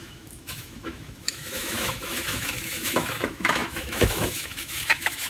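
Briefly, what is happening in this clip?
Rustling and scattered clicks and taps of store packaging being handled while rummaging for the next item.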